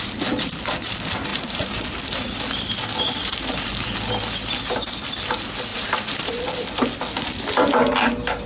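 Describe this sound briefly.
Flathead screwdriver backing out the screw on the plastic air filter cover of a Briggs & Stratton lawn mower engine: a dense crackle of small clicks and scrapes.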